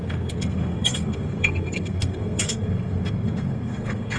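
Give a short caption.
Scattered, irregular metallic clinks and clicks of hand tools against the engine's belt tensioner and brackets, over a steady low hum.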